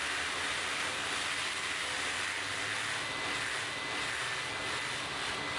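Leaf blower running steadily, a loud rushing blast of air with a thin high whine over it, aimed at a hand-held fidget spinner to spin it.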